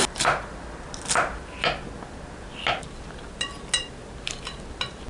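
Diced chicken breast sizzling in oil in a frying pan for under a second, then four sharp knocks. From about three and a half seconds in come light ringing clinks of a utensil against a glass bowl as the salad is tossed, and the sound cuts off suddenly near the end.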